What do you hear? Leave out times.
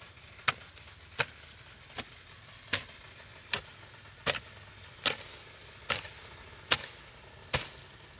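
Hand hoe chopping into soil between corn rows.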